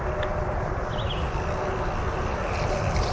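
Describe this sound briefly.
Outdoor ambience dominated by wind noise on the camera microphone.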